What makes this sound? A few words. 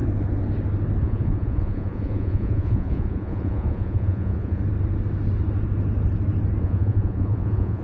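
engine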